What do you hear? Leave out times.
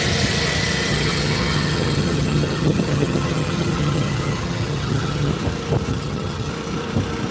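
A vehicle driving along a road: its engine running steadily under continuous road noise.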